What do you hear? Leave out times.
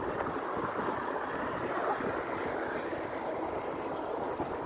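Steady rush of wind on the microphone while a mountain bike rides along a paved street, mixed with road noise.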